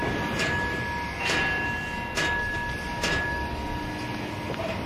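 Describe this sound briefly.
Metal on a steel roll-off dumpster played as a percussion instrument.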